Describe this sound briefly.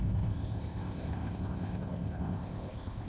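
Steady engine hum.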